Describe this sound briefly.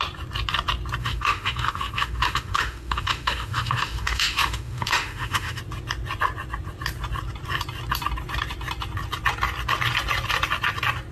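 Clear slime being mixed with makeup and glitter, giving sticky crackles, clicks and pops.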